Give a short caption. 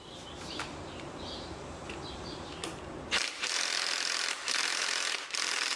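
Cordless impact driver hammering on the bolts of a BMW E30 limited-slip differential's clutch-pack carrier to loosen them.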